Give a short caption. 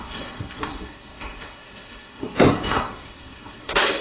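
A round metal door knob rattling and clicking as a cat paws and grips it.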